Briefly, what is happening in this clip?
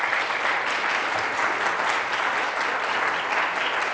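Audience applauding.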